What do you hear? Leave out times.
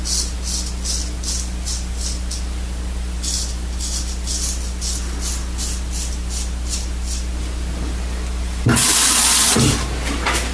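Razor blade scraping through lathered stubble on the neck in quick short strokes.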